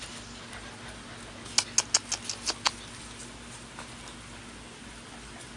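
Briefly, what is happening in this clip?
Puppies in a pen.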